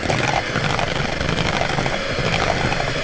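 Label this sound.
hand mixer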